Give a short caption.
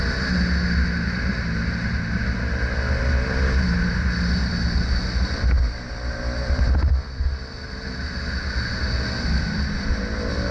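Dirt bike engine running under load on a trail, its pitch rising and falling as the rider works the throttle.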